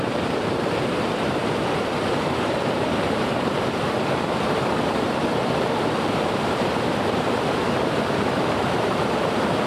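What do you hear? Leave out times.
Boeing B-29 Superfortress's Wright R-3350 radial engines running on the ground, heard at close range as a loud, steady roar.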